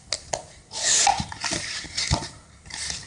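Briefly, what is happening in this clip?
Cardboard phone box and its paper inserts being handled.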